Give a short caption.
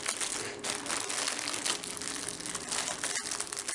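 Plastic packs of diamond painting drills crinkling and rustling steadily as they are handled and repacked.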